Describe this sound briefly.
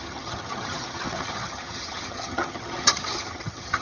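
Nylon tent fabric rustling and brushing as a whole truck tent is hoisted and dragged into a pickup bed, with a few light knocks.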